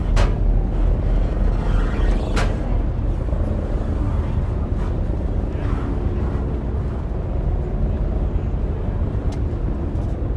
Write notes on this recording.
Sounds of the Rockaway Ferry docking at Wall Street/Pier 11.